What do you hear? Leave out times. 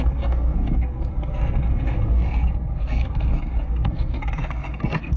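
Mountain bike running fast down a dirt trail: wind buffeting the camera microphone over the rumble of knobby tyres on dirt, with frequent small knocks and rattles from the bike over bumps.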